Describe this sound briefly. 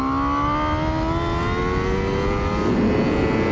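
Honda Fireblade SP's inline-four engine accelerating hard.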